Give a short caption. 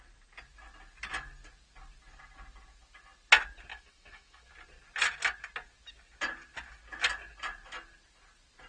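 Irregular sharp clicks and taps, with a few louder knocks, from small feeder birds such as American goldfinches landing on and pecking at a wire-mesh tube seed feeder, picked up close by a camera mounted on the next feeder.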